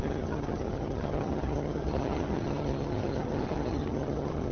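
Vintage IND R1/9 subway car running along the track, heard on board: a loud, steady rumble with no breaks, and a faint high tone in the middle.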